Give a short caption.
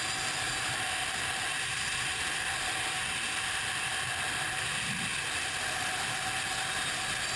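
Loud, steady freefall wind rushing over a helmet-mounted action camera's microphone during a skydive.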